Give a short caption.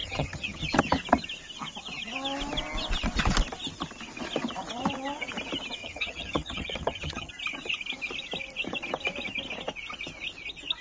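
Month-old chicks peeping constantly in quick, high chirps.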